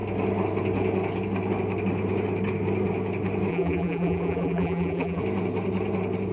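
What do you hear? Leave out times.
Automatic turmeric slicing machine running steadily with a constant mechanical hum.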